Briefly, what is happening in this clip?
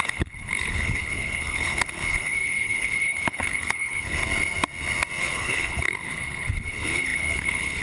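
1986 Honda CR250's single-cylinder two-stroke engine revving up and down hard through a motocross lap, picked up by a camera worn by the rider. It comes with a few sharp knocks along the way.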